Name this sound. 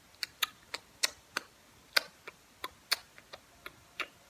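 clicks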